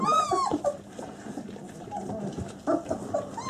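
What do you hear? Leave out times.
Twenty-day-old black German Shepherd puppies squeaking and whimpering while feeding at a bowl, with small clicks and smacks throughout.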